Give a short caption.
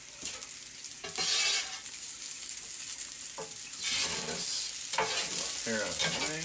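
Metal spatula and food-mover shovel scraping and tapping irregularly on a hot steel flat-top griddle as cold cooked rice is chopped and stir-fried. A steady sizzle runs underneath.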